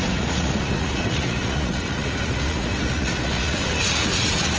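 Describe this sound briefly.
Freight train of covered hoppers and tank cars rolling past close by: a steady rumble and the clickety-clack of wheels over rail joints.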